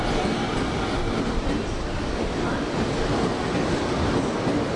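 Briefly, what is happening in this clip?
Yurakucho Line subway train running through an underground station, a steady rumble.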